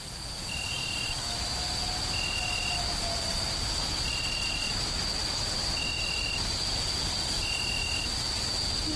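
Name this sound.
crickets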